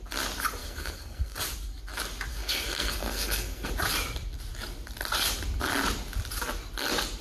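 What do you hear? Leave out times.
Taekwondo uniform swishing and snapping with fast kicks and strikes, with bare feet on foam mats: a series of sharp snaps.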